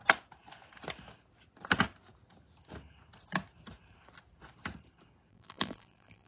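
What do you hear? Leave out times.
Thick slime being stretched, folded and squeezed by hand, giving off irregular sticky crackles, pops and tearing sounds.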